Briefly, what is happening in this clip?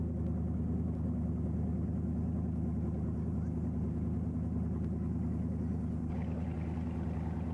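Motorboat engine running steadily, a low drone heard from on board.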